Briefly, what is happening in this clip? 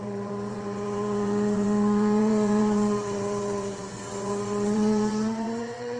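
Electric arrow cut-off saw running at a steady pitch.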